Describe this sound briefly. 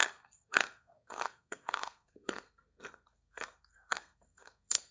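Close-up crunching of hard, chalky white pieces being bitten and chewed.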